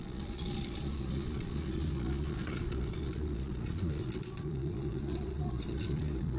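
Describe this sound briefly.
A steady low motor hum with faint scattered clicks.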